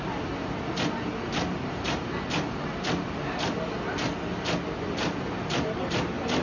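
Electromechanical punched-card keypunch punching holes as a name is keyed in: about a dozen sharp clacks, roughly two a second, starting about a second in, over a steady background hum.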